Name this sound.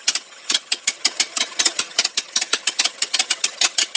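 engine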